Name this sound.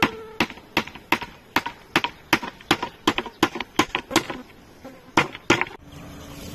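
wood chopping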